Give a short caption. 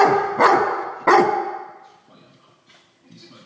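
Weimaraner barking at a housefly.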